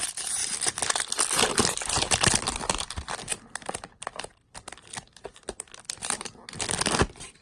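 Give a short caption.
A Magic: The Gathering booster pack's foil wrapper crinkling and tearing open.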